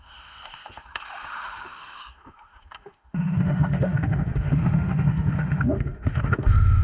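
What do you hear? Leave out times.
Underwater sound of a diver breathing through a surface-supplied hookah regulator.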